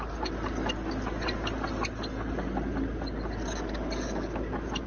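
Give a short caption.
Diesel engine of heavy earthmoving machinery running steadily, with a dense clatter of small clicks throughout.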